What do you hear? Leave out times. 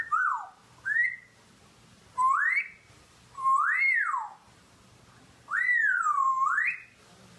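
African grey parrot whistling: about seven separate whistled notes with gaps between them, each sliding up and down in pitch, several swooping up and back down.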